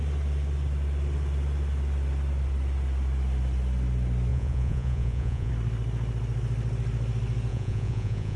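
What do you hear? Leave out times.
Off-road vehicle's engine running steadily while driving, with tyre noise on a dirt track.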